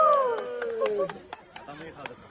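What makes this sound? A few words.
cheering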